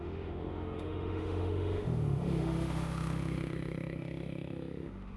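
A motorcycle engine running close by, growing louder, then jumping to a higher pitch about one and a half seconds in as it revs up or shifts, holding steady, and fading near the end.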